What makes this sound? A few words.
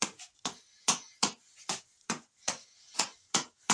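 reflex ball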